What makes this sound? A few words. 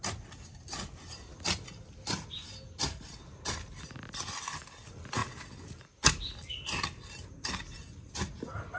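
hoe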